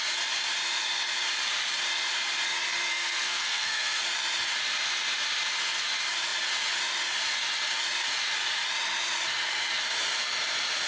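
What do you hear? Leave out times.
Hot-air heat gun blowing steadily onto a phone's back glass, heating it to soften the adhesive.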